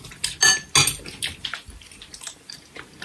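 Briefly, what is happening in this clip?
Eating at a table: metal cutlery clicking against plates, with chewing and small mouth sounds between.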